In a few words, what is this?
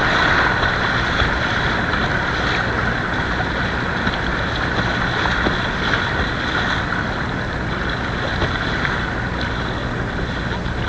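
river water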